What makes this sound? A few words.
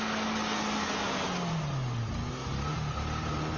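car engine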